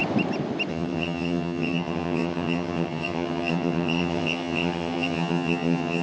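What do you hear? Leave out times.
Eurasian oystercatchers piping: short, shrill calls repeated rapidly for most of the stretch, over a steady low rush of wind.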